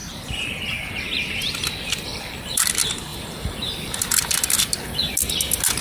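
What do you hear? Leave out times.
Quick, irregular wet clicks and squelches as fingers work through the soft flesh of a large freshwater mussel and small round beads click together in the palm.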